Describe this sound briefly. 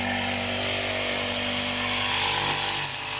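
Petrol brush cutter running steadily as it cuts grass.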